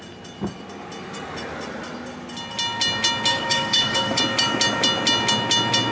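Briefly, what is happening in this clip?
Car road noise.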